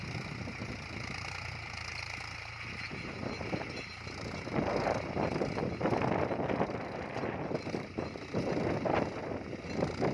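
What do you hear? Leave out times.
35 hp Mahindra Yuvo 275 DI tractor's three-cylinder diesel engine running steadily under load while pulling a tine cultivator through ploughed soil.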